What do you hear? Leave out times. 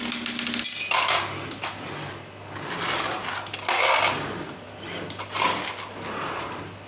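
Six-axis robot arm working through a cup-moving cycle: its joint motors whir in repeated moves, with clicks and clatter from the gripper and cups.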